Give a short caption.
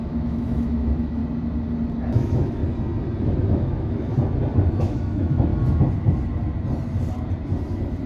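London Underground District line S7 Stock train running between stations, heard from inside the carriage.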